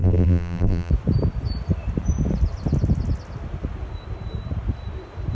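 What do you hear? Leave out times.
Footsteps crunching and sliding on loose rock scree while walking down a steep slope, uneven and irregular, with wind rumbling on the microphone.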